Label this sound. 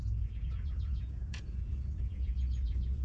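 bird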